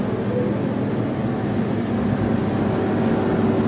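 Steady hum of a running wall-unit air conditioner, a continuous whirring with a faint low tone that does not change.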